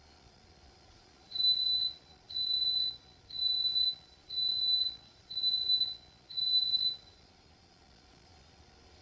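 Noxxa electric pressure cooker beeping six times, a high single-pitched beep about once a second, as its cooking countdown runs out and the program finishes.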